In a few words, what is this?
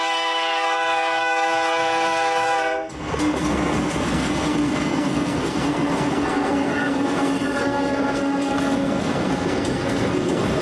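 freight train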